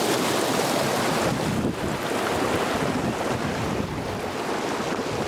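Shallow river water rushing over rocks, a loud steady hiss that starts abruptly about a quarter second in.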